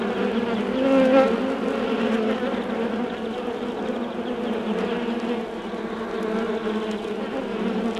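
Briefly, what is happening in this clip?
Honey bee colony humming inside an undisturbed hive.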